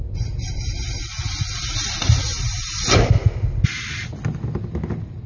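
Can of Great Stuff Fireblock expanding foam spraying: a long hiss of about three seconds, then a short second squirt about half a second later, over low rustling and knocks from handling the can.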